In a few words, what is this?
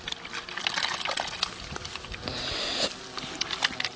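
water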